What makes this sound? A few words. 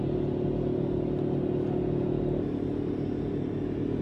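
engine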